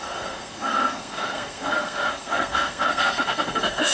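A man breathing in audible breaths that come faster and louder over the few seconds, acting out the quickening breath of a panic attack.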